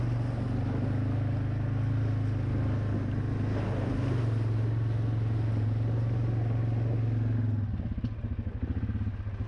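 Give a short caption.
Off-road vehicle engine running steadily under light throttle on a trail.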